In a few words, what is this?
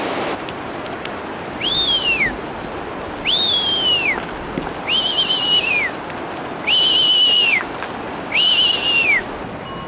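human whistle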